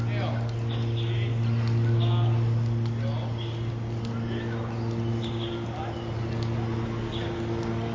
金峰鄉介達國小, Taitung County - playground
Bird sound, playground, Elementary school student, Physical education class, Dog barking, Water droplets, Small aircraft in the distance
Zoom H2n MS+XY